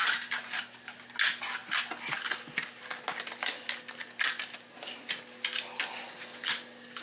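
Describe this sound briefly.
A Greater Swiss Mountain Dog puppy playing roughly at close range, giving irregular sharp clicks and snaps.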